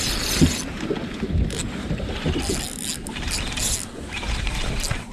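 Large spinning reel being cranked by hand, winding in line with a fish on, with a few dull knocks against the boat.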